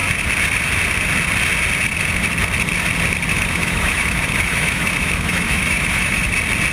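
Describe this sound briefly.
Sport motorcycle cruising at highway speed, heard from the rider's position: a steady rush of wind and engine noise.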